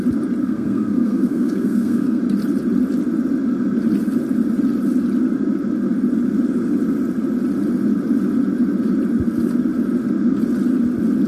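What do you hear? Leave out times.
Kitchen faucet running, its stream pouring over wet hair and splashing into a stainless-steel sink as the hair is rinsed.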